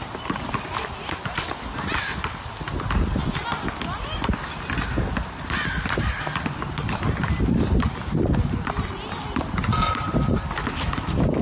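Basketball bouncing on an asphalt court: a string of sharp slaps at uneven intervals.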